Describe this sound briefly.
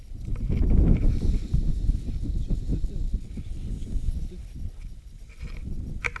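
Wind buffeting an outdoor action camera's microphone.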